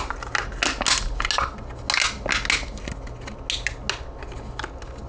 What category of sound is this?
Sound effects > Objects / House appliances